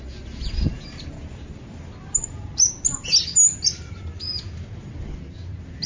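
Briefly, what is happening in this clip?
Scarlet-headed flowerpecker (Dicaeum trochileum) calling: sharp, very high, down-slurred chirps given in five quick runs of several notes, with short pauses between the runs.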